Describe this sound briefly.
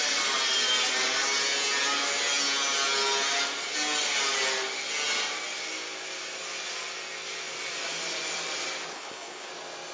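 Stainless steel being worked with tools: continuous grinding and rubbing that rises and falls.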